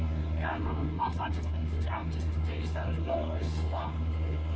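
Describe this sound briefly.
Bus engine running with a steady low drone inside the passenger cabin, with voices talking over it throughout.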